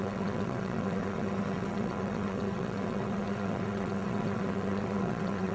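Steady low electrical hum, several even tones over a background hiss, with no change throughout.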